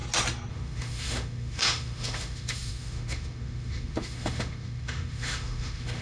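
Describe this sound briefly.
Paper cards and dollar bills handled on a tabletop.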